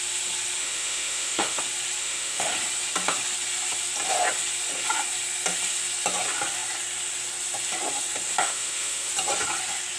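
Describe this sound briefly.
Pork pieces sizzling as they fry in a pot, a steady hiss.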